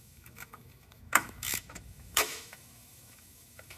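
Hand ratchet with a long socket extension turning a bolt on an engine's aftercooler: a few sharp metal clicks and knocks with small ticks between, the loudest about a second and a half and two and a half seconds in.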